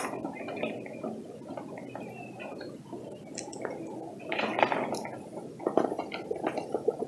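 Footsteps crunching slowly on a gravel driveway, with light irregular clicks and clinks; the crunching gets louder and busier about four and a half seconds in.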